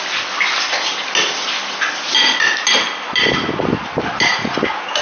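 Metal cutlery clinking and scraping against dishes during a meal: about six ringing clinks, with a few duller knocks between them.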